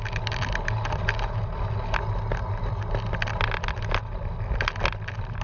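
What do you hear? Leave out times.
Cyclocross bike ridden over rough ground: a steady low rumble with constant rattling and clicking.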